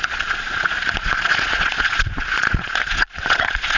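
Steady loud rush of a flash-flood waterfall and its spray, with frequent sharp knocks on the microphone. The sound briefly drops out a little past three seconds in.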